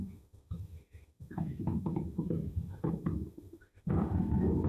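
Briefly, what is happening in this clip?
Distant New Year's Eve firecrackers and fireworks popping across the city.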